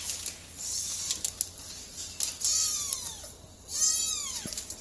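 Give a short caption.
Kittens mewing.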